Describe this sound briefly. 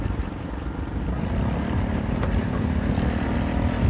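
Rusi RFi175 scooter's engine running under way, with dense low road and wind rumble; the engine note shifts a couple of times.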